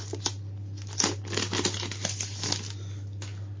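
Clear plastic film wrapping being peeled off a tablet, crinkling and tearing in irregular crackles that thin out in the last second.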